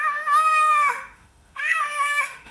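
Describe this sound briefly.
Large grey-and-white cat meowing loudly while held up under its front legs.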